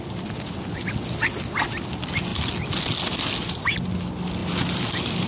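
Young Muscovy ducks pecking and nibbling Cheerios out of the grass close up: an irregular patter of small bill clicks and rustling, with a few short high peeps.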